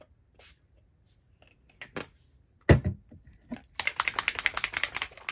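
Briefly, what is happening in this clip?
Craft supplies being handled on a tabletop.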